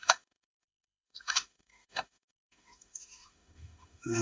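A few sharp computer keyboard and mouse clicks, spaced out over the first two seconds, then a brief low hum near the end.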